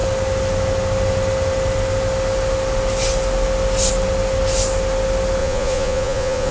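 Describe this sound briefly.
A steady whine held at one pitch, with a fainter higher tone above it, like electrical interference on the recording.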